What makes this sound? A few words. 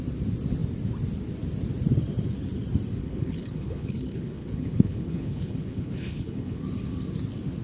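cricket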